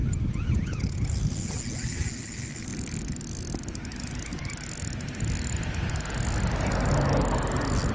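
Heavy wind rumble on the microphone, with clicks from a spinning reel near the start and again near the end as a hooked pike is played on a bent rod.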